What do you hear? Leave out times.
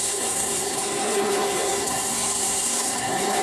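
BlitzWolf BW-AR182 cordless handheld vacuum cleaner, crevice tool fitted, running at a steady pitch: a motor whine over airflow hiss. Scattered ticks and rattles come through as loose particles are sucked up off the carpet.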